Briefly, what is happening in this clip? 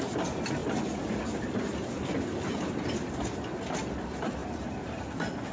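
Narrow-gauge 0-4-0 tank steam locomotive and its coaches passing slowly.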